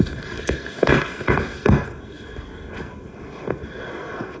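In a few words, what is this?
paper tearing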